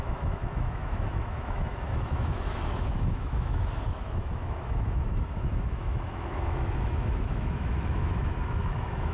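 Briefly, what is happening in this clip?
Steady wind rushing over the microphone of a camera carried by a cyclist riding downhill at speed, heavy in the low end.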